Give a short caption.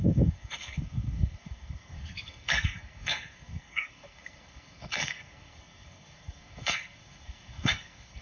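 A girl's karate kiai.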